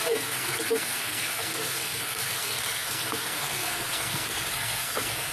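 Marinated beef sizzling in a nonstick grill pan as it is stir-fried with a plastic spatula: a steady frying hiss, with a couple of sharp knocks of the spatula against the pan in the first second.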